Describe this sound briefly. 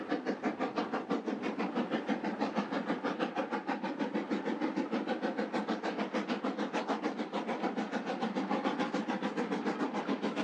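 LNER B1 class 4-6-0 steam locomotive's two-cylinder exhaust beating steadily as it hauls a five-coach train, working hard and drawing closer.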